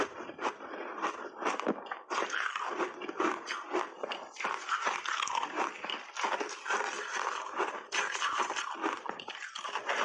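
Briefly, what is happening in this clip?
Refrozen block ice, heavily coated in matcha powder, being bitten and crunched between the teeth in big bites.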